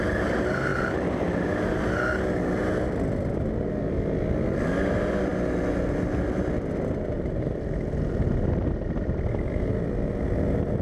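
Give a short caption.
Paramotor engine and propeller running in flight, heard from the pilot's seat, steady and loud, its pitch dipping and rising again several times.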